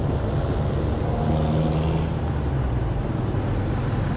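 Steady low rumble of a motor scooter riding in city traffic, its engine running under road noise, with a short stronger hum about one and a half seconds in.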